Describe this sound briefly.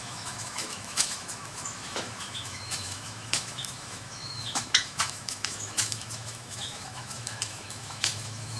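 Wild turkey pecking grain from a bowl: irregular sharp taps and clicks of the beak, now single, now in quick clusters, over a steady low hum.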